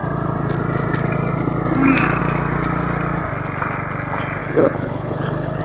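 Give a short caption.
Small motor scooter engine running steadily while riding slowly over a muddy dirt track, with a few brief voice sounds.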